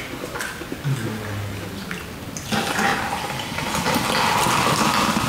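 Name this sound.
soda fizz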